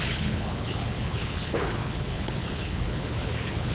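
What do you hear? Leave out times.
Outdoor ambience: a steady high-pitched whine and scattered faint chirps over a low background hiss.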